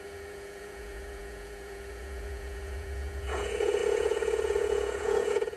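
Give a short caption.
A drilling machine's motor starts and runs with a steady hum.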